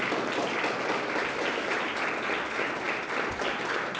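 A room full of people, mostly schoolchildren, applauding steadily.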